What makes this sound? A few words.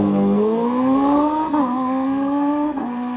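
motorcycle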